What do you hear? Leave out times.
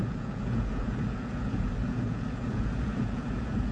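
Heavy rain falling on a car's roof and windshield, heard from inside the cabin: a steady, dense rushing noise, heaviest in the low end.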